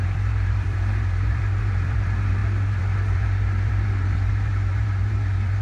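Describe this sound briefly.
A steady low hum at a constant level, with faint background noise above it.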